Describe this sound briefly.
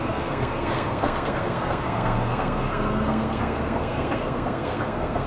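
Cabin noise of a moving city bus: a steady engine and road rumble, with frequent short rattles and clicks from the interior fittings.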